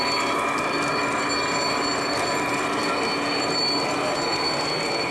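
LGB G-scale model trains running along the layout's track: a steady rolling rumble of wheels on rails, with several thin high whining tones held throughout.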